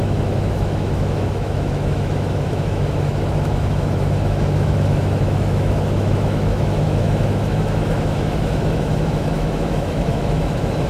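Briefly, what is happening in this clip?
Cabin sound of a 1988 Toyota Land Cruiser HJ61 cruising in fifth gear at about 60 mph: its 4-litre turbo-diesel inline-six runs steadily at about 2100–2200 rpm, with road noise underneath.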